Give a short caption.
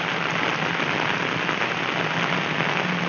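Heavy rain falling steadily on a paved road, a dense even hiss of drops.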